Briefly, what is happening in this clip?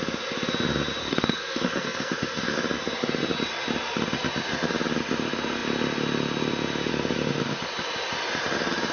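Electric hand mixer (Lord Eagle) running on high, its beaters whipping egg whites into meringue in a stainless steel bowl: a steady high motor whine over the fast churning of the beaters in the froth.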